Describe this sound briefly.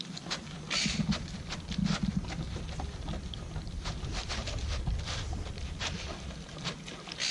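A dog eating raw meat out of a plastic tray, with wet chewing and licking and many small clicks and knocks of teeth and tray, and three short hissing breaths through the nose.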